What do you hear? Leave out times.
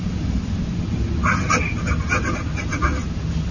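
Fountain pen with a Jowo #6 medium steel nib writing cursive on paper: faint scratching of the nib in runs of strokes, with short pauses between words.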